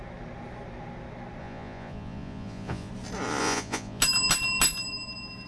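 A small bell struck four times in quick succession about four seconds in, its clear high ring lingering afterwards: the ring bell marking the end of the match. Before it there is a steady low hum and a short burst of noise.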